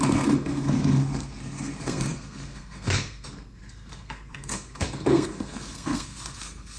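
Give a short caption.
Cardboard box and plastic packaging being handled during an unboxing: scattered knocks and scrapes as the tape is cut and the flaps opened.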